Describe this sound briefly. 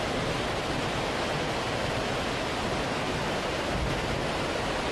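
Flash floodwater rushing over fields, a loud, steady wash of noise.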